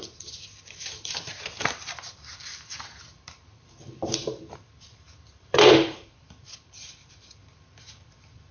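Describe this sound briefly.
Paper being folded and creased by hand: short bursts of rustling and scraping as the folds are pressed flat, with quiet pauses between them.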